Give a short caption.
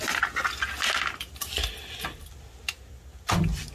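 Small plastic push-fit tube fittings (a T-fitting and a ball valve) clicking and rustling as they are handled and held against the purifier's tubing: a scattering of light sharp clicks.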